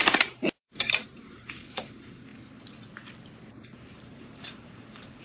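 A short, loud rustling burst at the start, then a person eating: faint chewing with scattered light clicks.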